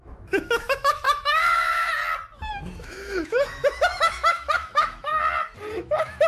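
A person laughing hard in repeated high-pitched fits, breaking off briefly about five and a half seconds in.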